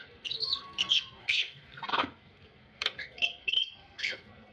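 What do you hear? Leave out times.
Rhesus macaques giving many short, high squeaks and chirps in irregular succession.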